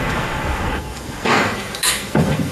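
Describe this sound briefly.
Luggage and door handling sounds.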